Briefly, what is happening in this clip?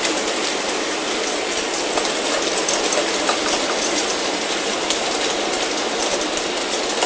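N gauge model trains running on the layout's track: a steady hiss of small metal wheels rolling on the rails, dotted with light clicks and ticks.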